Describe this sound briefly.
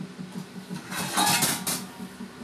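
Dishes and utensils clattering at a kitchen sink, with several sharp knocks and a run of quick soft taps.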